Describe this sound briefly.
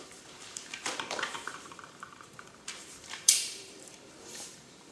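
Long-handled farm tools striking the stage floor as actors mime hoeing a field.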